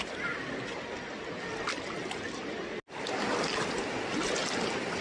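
Steady rush of a shallow river with the splashing of people wading through it, and scattered clicks and knocks. The sound drops out for an instant about three seconds in, then the water noise goes on.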